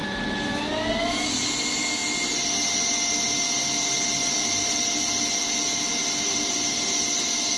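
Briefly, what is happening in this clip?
Style 730/3000 CNC lathe turning a metal workpiece: the spindle drive gives a steady multi-tone whine over the noise of the cut.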